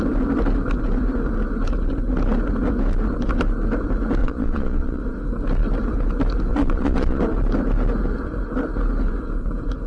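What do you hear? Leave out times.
Loud wind rumble on an action camera's microphone mixed with a mountain bike's tyre noise on a rough dirt and gravel descent, with frequent rattles and knocks as the bike hits bumps.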